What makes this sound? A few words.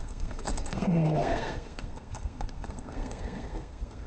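ticks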